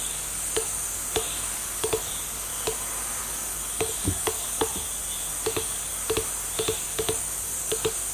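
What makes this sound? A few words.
computer mouse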